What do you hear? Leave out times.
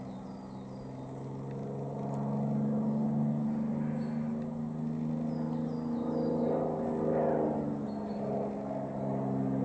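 XtremeAir XA42 aerobatic monoplane's six-cylinder Lycoming engine and propeller droning in flight.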